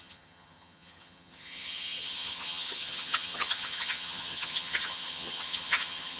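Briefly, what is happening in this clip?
Soapy hands rubbing together with faint wet squelches and small clicks.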